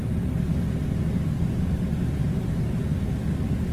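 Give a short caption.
Steady low rumbling noise that doesn't change.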